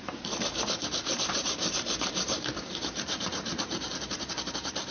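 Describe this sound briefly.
Toothbrush scrubbing a circuit board with alcohol, rapid back-and-forth bristle strokes: cleaning a shorted logic board.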